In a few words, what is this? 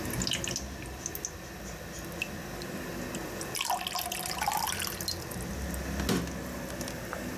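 pouring water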